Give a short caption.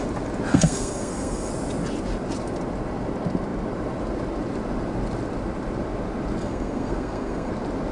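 Steady low rumble of storm wind blowing across the microphone.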